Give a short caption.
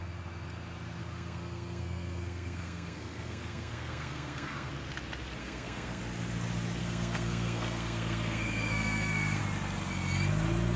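Vehicle engines running in slow traffic on a snow-covered road.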